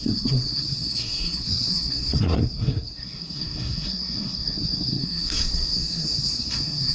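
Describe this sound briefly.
Insects calling in one steady, high-pitched drone that does not let up.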